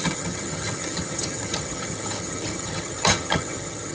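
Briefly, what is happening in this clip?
Sparse light clicks and taps of a small screwdriver and fingers on a Dell Inspiron 1525 laptop's plastic bottom cover as its screws are loosened.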